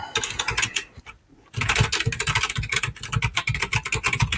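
Typing on a computer keyboard: a short burst of keystrokes, a brief pause, then a long fast run of keystrokes as a long password is entered, stopping shortly before the end.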